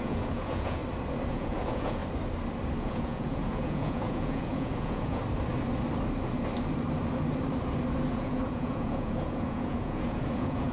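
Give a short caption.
Diesel railcar heard from inside the passenger car: a steady engine drone and running noise of the wheels on the rails.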